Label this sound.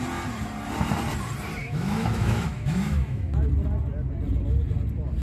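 drag car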